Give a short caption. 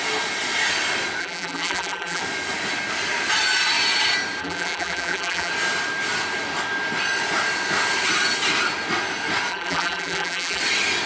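Freight train cars rolling past on the rails.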